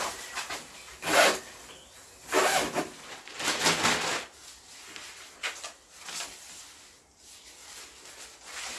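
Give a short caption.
Mesh fabric of a pop-up pet pen rustling and rubbing in irregular bursts as it is handled.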